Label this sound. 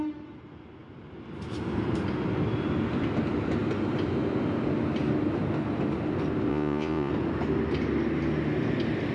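passenger train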